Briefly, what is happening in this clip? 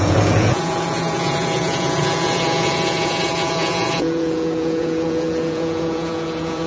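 Plastic pelletizing line running: a steady machine hum with several steady motor tones, changing abruptly a few times as different parts of the line are heard.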